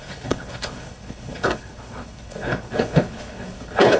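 Handling noises as a small model airplane engine and foam support blocks are set and shifted on a workbench. A few soft knocks and scrapes come first, then one louder knock about four seconds in.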